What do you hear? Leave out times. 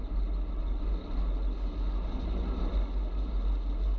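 Wind buffeting the camera's microphone as the e-bike rides along at speed: a steady, loud low rumble.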